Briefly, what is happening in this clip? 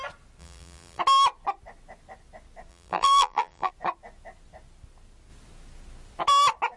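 Domestic chickens clucking.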